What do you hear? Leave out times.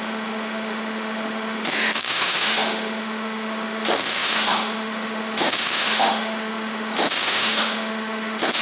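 Hobart 130XL wire-feed welder humming steadily.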